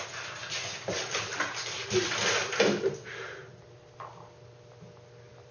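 A cat's claws scratching and scrabbling at a wooden door, with knocks, as it clings to the door trying to open it; the scratching stops about three and a half seconds in when it drops to the floor.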